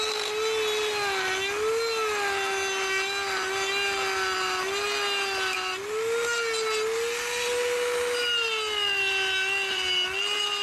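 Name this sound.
rotary tool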